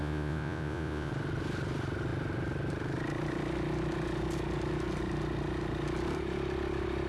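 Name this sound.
dirt bike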